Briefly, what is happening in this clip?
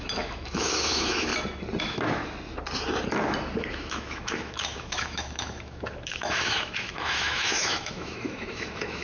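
Wooden chopsticks scraping and clicking against a ceramic rice bowl as rice is shovelled up, with close-up chewing of a mouthful of braised lamb.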